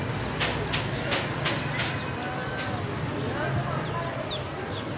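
Five sharp snaps about three a second in the first two seconds, then a bird calling, a quick run of short falling chirps that starts a little under three seconds in.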